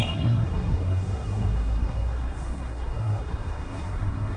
Plaza Humbolt
por Cristian Verna